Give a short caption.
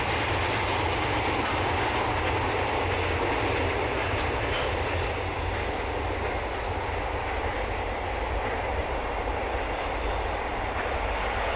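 A freight train of Taki 43000 gasoline tank wagons, hauled by an EH500 electric locomotive, rolling past. There is a steady rumble of steel wheels on rail.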